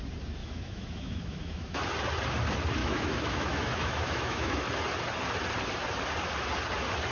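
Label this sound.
stream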